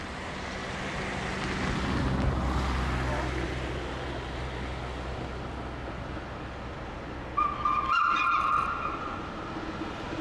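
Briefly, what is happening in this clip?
SNCF 241 P steam locomotive and its train approaching and passing.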